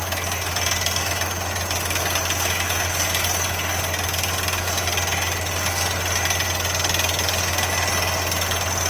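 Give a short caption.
Down-the-hole air hammer (a 6-inch hammer with a 9-inch bit) drilling a water well, a steady rapid pounding. Underneath it the drill rig's engine and 900 CFM air compressor run at a constant drone.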